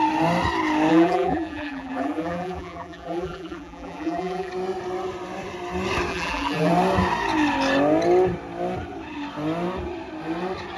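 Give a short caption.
A car being driven hard with its tyres squealing and skidding.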